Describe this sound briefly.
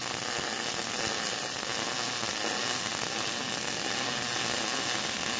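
Electric arc welding, crackling steadily as a weld bead is run along the seams of a sheet-steel trough after tacking.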